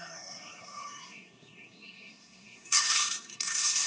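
An agitated domestic cat's long, drawn-out meow, falling steadily in pitch and ending about a second in. About three seconds in come two loud, sudden bursts of noise, back to back.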